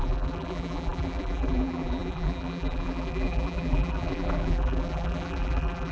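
Hong Kong double-decker tram running along its tracks, heard on board: a steady rumble with a faint high whine.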